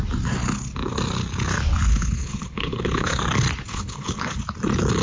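Domestic cat purring faintly, a low steady rumble with a few soft clicks.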